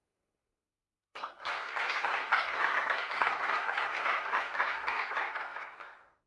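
Audience applauding. The clapping starts after a second and a half of silence, holds steady for about four seconds and dies away shortly before the end.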